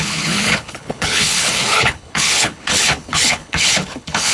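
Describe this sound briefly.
Protective film on a diamond-painting canvas crinkling and rustling as hands smooth it down to press out the air.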